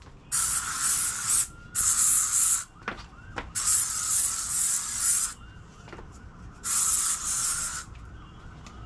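Aerosol can of insect repellent sprayed in five hissing bursts of about half a second to two seconds each, with short pauses between them.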